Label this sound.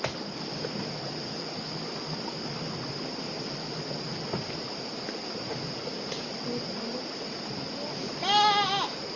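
animal call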